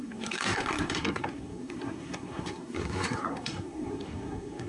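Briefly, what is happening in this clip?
Plastic ceiling exhaust-fan grille being handled.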